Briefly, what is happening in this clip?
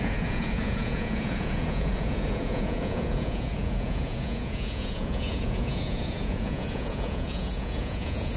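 Freight cars of a long Norfolk Southern mixed freight (lumber-loaded centerbeam flatcars, steel-coil cars and autoracks) rolling past: steel wheels on rail, a loud, steady rumble.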